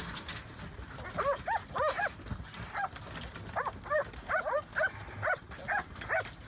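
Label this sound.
dog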